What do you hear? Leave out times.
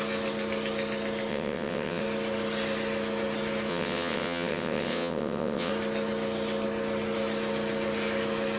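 Kitchen knife being ground on a motor-driven rotating whetstone: a steady motor hum under a grinding hiss.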